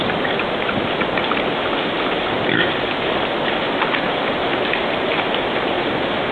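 Wild boar feeding on the forest floor: faint scattered clicks and crunches of rooting and chewing, with one short grunt about two and a half seconds in.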